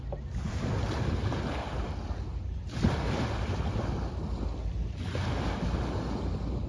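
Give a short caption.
Water washing in three slow swells of rushing noise over a low steady rumble, with wind on the microphone.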